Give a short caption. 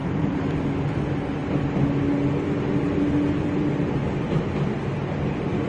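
Chichibu Railway electric train running along the track, heard from inside the front car: a steady rumble of wheels on rail and running gear.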